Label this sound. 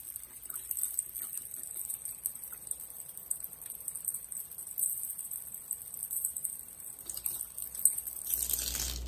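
water tap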